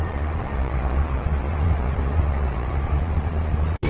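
Steady low rumble under a wash of outdoor noise, with a faint thin high whine now and then. It cuts out abruptly about four seconds in.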